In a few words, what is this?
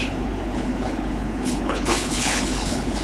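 packaging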